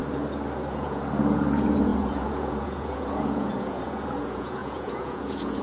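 A flying insect buzzing, swelling louder for a moment about one and a half seconds in.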